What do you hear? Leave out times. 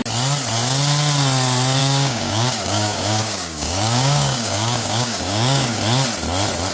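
Two-stroke petrol chainsaw cutting logs for firewood. The engine revs up and drops back again and again as the chain bites into the wood, and falls back a few times to a lower idle between cuts.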